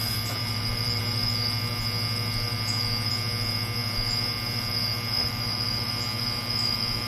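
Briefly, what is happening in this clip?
Microwave oven running with a pen inside: a steady electrical hum, with faint regular ticking.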